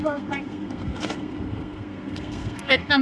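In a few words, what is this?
child voice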